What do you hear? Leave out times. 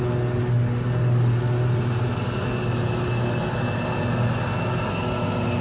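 Heavy diesel engines of a Claas Jaguar 870 forage harvester and a Claas Axion tractor pulling a silage wagon, running steadily under load while chopping and loading grass.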